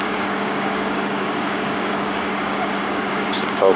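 A steady machine hum with one constant low tone, unchanging in level.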